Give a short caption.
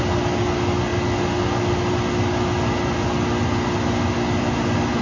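1983 Whirlpool heat pump outdoor unit running, its compressor and fan making a steady hum with a steady low tone.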